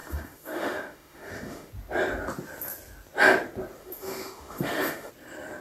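A woman breathing hard from exertion during sit-ups with double punches: quiet, irregular puffs of breath, roughly one a second.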